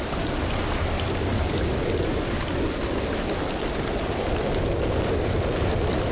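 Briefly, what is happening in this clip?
Waterfall.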